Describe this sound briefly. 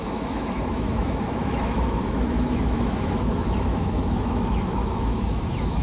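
Steady low rumble and hiss of a car's interior while it sits parked, with no distinct events.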